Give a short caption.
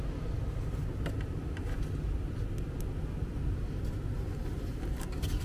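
Steady low rumble of a running HVAC system, with a few faint clicks and rustles from moving through blown-in attic insulation.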